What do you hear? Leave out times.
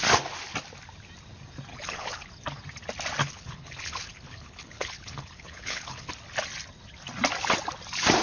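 Water being bailed by hand from a shallow muddy pool with a plastic bucket.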